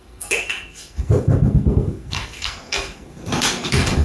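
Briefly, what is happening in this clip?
A beagle moving fast over a hardwood floor, its claws clicking and scrabbling on the boards, with a few heavier thumps as it jumps up onto a sofa.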